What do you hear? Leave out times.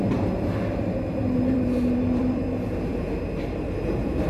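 Steady machinery rumble on a ship's mooring deck, with a steady hum that cuts in and out several times.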